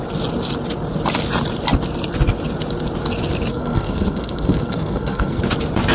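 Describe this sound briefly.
Wire whisk stirring flour into a wet banana batter in a glass bowl: soft, irregular squelching and scraping.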